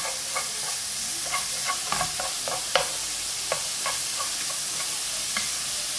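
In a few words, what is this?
frying food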